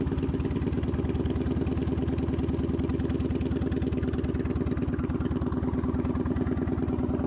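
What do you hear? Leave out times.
Predator 212 single-cylinder four-stroke engine on a mini bike idling steadily with an even firing pulse.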